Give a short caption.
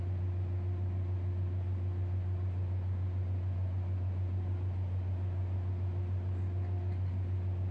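Inside a Class 142 Pacer railbus.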